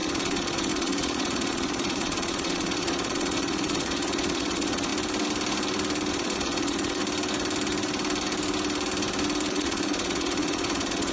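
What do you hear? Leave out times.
Super 8 film projector running: a steady mechanical whir and hum under constant hiss.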